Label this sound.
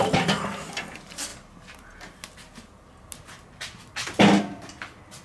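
charcoal briquettes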